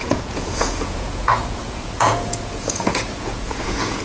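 A handful of light clicks and taps from soldering work at an open FPV video receiver's metal case and circuit board, the loudest a little past two seconds in.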